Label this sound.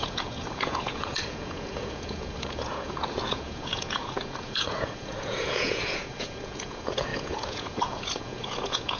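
chewing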